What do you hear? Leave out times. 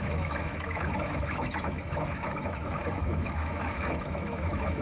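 Water washing along the hull of a Thistle sailing dinghy under way: a steady wash with a few faint knocks from the boat.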